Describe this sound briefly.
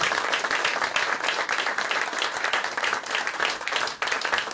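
Audience applauding.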